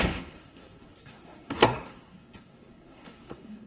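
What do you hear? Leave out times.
Doors being handled: a string of about ten irregular knocks and clicks.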